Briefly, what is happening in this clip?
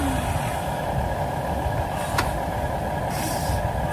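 Electric motors and plastic gearboxes of a radio-controlled excavator whining steadily as it swings and lowers its boom and bucket.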